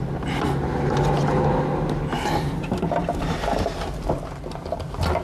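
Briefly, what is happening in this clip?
Irregular clicks, taps and light knocks of hands working cables into a plastic consumer unit enclosure, with a few louder knocks.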